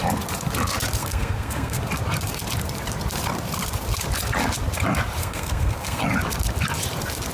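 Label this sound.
dog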